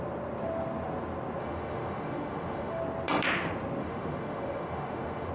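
A three-cushion billiard shot: two sharp clicks in quick succession about halfway through, the cue tip striking the cue ball and the ball clicking off another ball, the second click ringing briefly.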